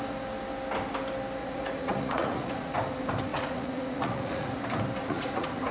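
Okuma & Howa Millac 4VA vertical machining center's automatic tool changer cycling: the arm grips the tool, pulls it from the spindle and swings it away, with a series of irregular mechanical clunks and clacks over the machine's steady hum.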